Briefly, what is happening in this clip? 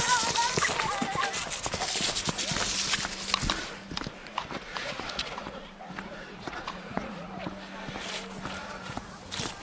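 Footsteps in boots walking over a rubber mat and onto wet pavement, many short knocks, under faint background chatter of people and children.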